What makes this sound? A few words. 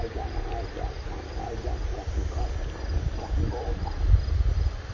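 insects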